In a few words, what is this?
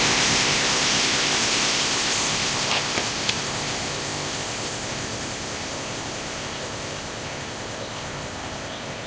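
ambient noise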